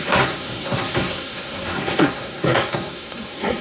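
Sliced bell peppers and onions sizzling in oil in a skillet as they are stirred, with several short scrapes of the utensil against the pan over a steady frying hiss.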